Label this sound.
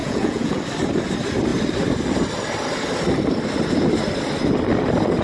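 aircraft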